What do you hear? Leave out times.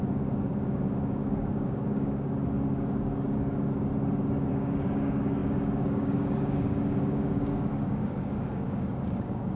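Car engine and road noise heard from inside the cabin, a steady drone with a few low hum tones, as the car drives uphill on a highway.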